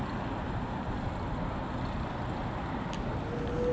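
Steady rush of wind and road noise from a moving bicycle, with a short rising tone near the end.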